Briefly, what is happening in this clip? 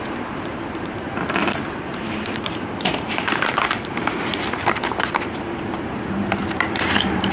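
Paper and card stock being handled on a tabletop.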